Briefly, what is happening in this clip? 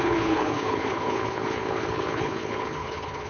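Vintage car engine running as the car drives along.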